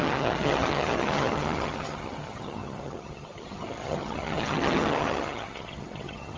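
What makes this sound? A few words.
waves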